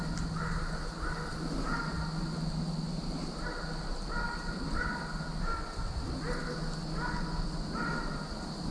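A deer hound baying faintly, a string of short bawls repeating less than a second apart: the dog has struck a deer's track and is opening on it.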